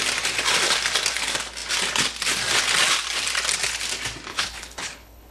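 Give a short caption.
Parchment paper liner crinkling and rustling as it is peeled off a freshly baked loaf by hand.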